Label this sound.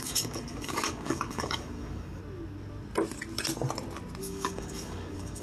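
trading cards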